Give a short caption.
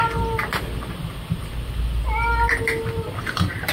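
A cat crunching food from a bowl.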